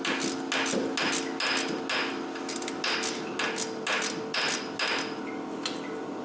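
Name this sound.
ratchet wrench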